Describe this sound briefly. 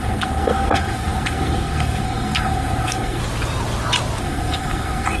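Close-up eating sounds: a person chewing grilled cow skin.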